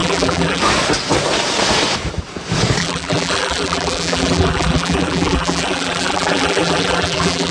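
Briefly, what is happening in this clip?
Scuffs, rustles and irregular knocks of someone moving through a narrow granite crevice, over a steady rumbling noise.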